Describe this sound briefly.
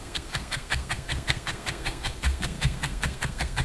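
Felting needle jabbing rapidly and steadily into a ball of wool over a foam pad: a quick, even run of soft pokes with dull thuds of the pad against the table.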